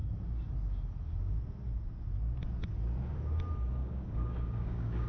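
Steady low vehicle rumble with a few sharp clicks, then a vehicle's backup alarm beeping three times in the last two seconds.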